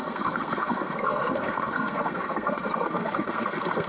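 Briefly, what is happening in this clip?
Scuba divers' exhaled bubbles gurgling and rumbling underwater, in long stretches broken by brief lulls between breaths.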